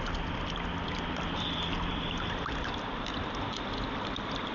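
Steady rush and trickle of a shallow river's current around the angler's hand and a landing net, with a few faint small ticks.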